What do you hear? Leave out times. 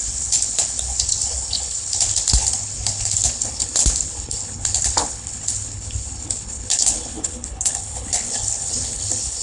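Hot oil sizzling in a steel pot with dried red chillies and seeds frying, crackling with scattered sharp pops.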